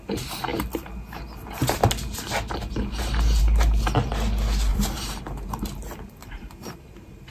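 Close-up chewing of a mouthful of pizza, with many small wet clicks and crackles from the mouth. A low rumble swells for a couple of seconds around the middle.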